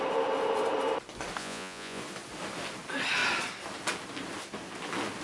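A steady hum that cuts off abruptly about half a second in, followed by soft rustling of a duvet and bedding with light knocks as people shift in bed, the loudest swish a little past the middle.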